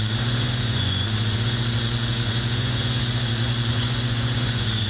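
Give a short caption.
Electric motor and propeller of a radio-controlled aircraft carrying the camera, running steadily: a constant hum with a high whine above it, its pitch wavering slightly.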